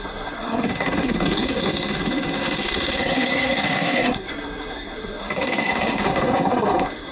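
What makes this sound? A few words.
wood lathe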